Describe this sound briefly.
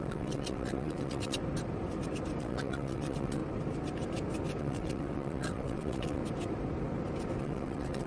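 Metal putty knife scraping and spreading wall putty on a wall and across a flat trowel, with many small ticks of the blade. All of it sits over a steady, low rumbling background noise.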